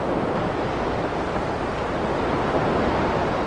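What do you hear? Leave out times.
Small ocean waves washing onto a sandy beach.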